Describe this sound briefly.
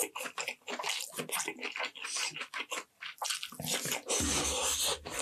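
Close-miked wet chewing and lip-smacking of a person eating roast chicken with his hands: a dense run of sharp, moist mouth clicks.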